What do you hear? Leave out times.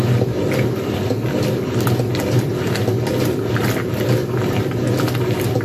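1957 Blackstone 350 automatic washer in its wash agitation: a steady low motor-and-transmission hum under the sloshing and splashing of sudsy water and clothes in the stainless tub.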